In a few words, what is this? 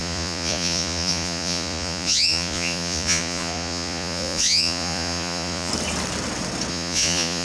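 canary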